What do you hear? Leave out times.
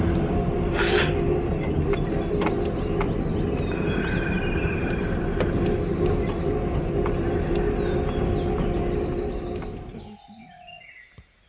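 Safari jeep driving along a dirt forest track.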